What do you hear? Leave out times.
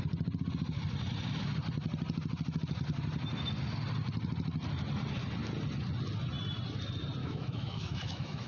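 Motorcycle engine running close to the microphone: a steady low, fast pulsing throughout.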